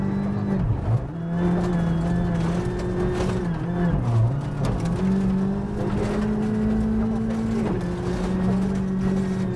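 Ford Fiesta R5 rally car's turbocharged four-cylinder engine heard from inside the cabin on a gravel stage: it runs hard, drops in pitch through the gears under braking about half a second in, and picks up again about halfway as the car accelerates. Sharp knocks now and then over the engine.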